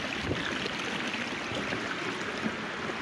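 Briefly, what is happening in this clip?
Shallow creek water running over rocks and gravel, a steady rushing babble.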